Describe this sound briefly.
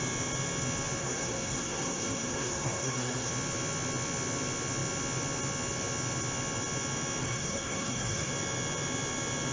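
Steady electrical hum from an ultrasonic test setup in a water tank.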